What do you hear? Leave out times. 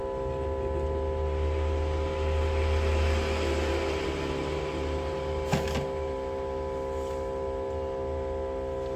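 Steady machine hum with several held tones from the LCD separator set-up.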